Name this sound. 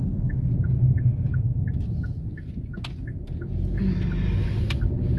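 car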